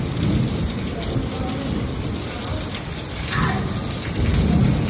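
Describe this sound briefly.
Steady rain falling, with thunder.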